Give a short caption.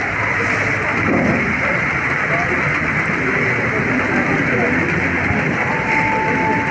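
Steady rain hiss over an outdoor parade ground, with distant indistinct voices.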